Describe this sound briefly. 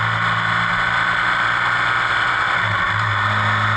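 BMW dual-sport motorcycle riding at a steady speed on a gravel road.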